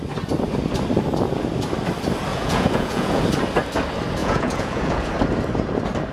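Great Western steam locomotive and tender rolling past at close range, wheels clattering over the rail joints with irregular sharp clicks.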